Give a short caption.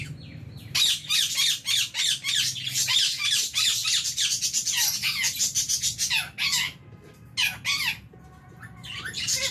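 Lovebirds chirping and chattering in rapid high-pitched bursts.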